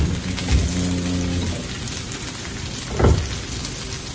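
Breaded chicken strips sizzling steadily in hot oil in a skillet as they are turned over with a fork, with two brief louder bursts, at the start and about three seconds in.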